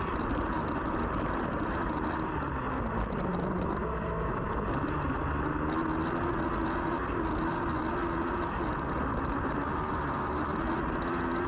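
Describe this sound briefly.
Onboard sound of a dirt-track autocross buggy's engine at race pace, its pitch repeatedly rising and falling as the driver accelerates and backs off, heard from inside the cockpit over heavy wind and tyre noise.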